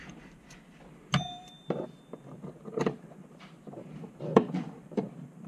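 Metal clinking as a wrench and bolts work against a steel harness bar while seat belt receivers are bolted onto it. A sharp ringing clang comes about a second in, followed by several shorter knocks.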